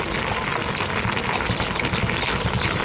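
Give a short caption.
Close-up eating sounds of a man sucking and chewing meat off a grilled bullfrog leg, with a few scattered wet smacks and clicks over a steady background hiss.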